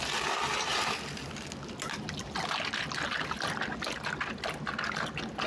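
A hand rummaging through wet gravel in a plastic toy dump truck bed, the small stones scraping and clicking many times in quick succession, with water splashing as a toy is pulled through a puddle.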